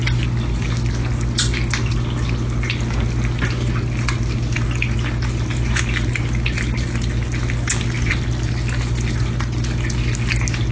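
A litter of kittens eating wet canned cat food from a shared plate: an irregular patter of small wet smacks and chewing clicks over a low, steady hum.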